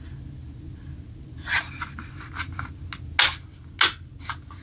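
Plastic parts of a phone charging stand being handled and fitted together: soft rustling and small ticks, then two sharp clicks about half a second apart, a little over three seconds in.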